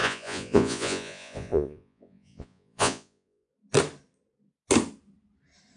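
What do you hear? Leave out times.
Thick slime with eyeshadow mixed in, crackling as it is stretched and squished.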